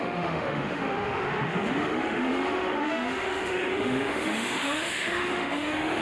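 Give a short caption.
Drift cars' engines revving up and falling back again and again, several at once, with tyre squeal as the cars slide around the track.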